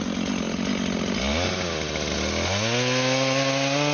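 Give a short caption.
Dolmar chainsaw at full throttle.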